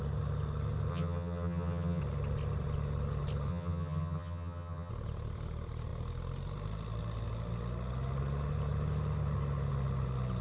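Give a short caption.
Kubota M6040SU tractor's four-cylinder diesel engine running steadily while it pulls a cultivator through a rice field.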